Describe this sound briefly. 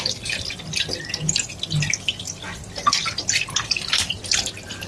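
Tap water running and splashing into a stainless steel sink as raw chicken pieces are rinsed and squeezed by hand, in uneven wet splashes and drips.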